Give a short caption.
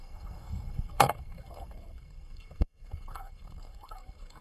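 Muffled underwater sound picked up by a camera in shallow water: a low rumble of moving water.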